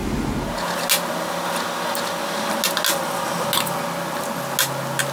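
A handful of small sharp clicks, the loudest about half a second in, as the metal contacts of a solderless clip-on RGB LED strip connector are pressed down with a small metal tool to tighten the connection.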